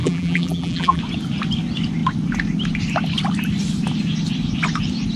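Small birds giving short, scattered chirps, over a low steady hum.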